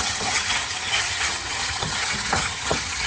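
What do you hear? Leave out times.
Pork and chicken pieces sizzling as they brown in hot oil in a nonstick frying pan, being stirred and turned. A steady frying hiss with scattered sharp clicks.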